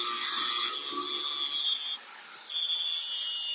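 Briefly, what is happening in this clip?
Angle grinder with a thin cutting disc cutting into hardened spring steel, a steady high-pitched whine.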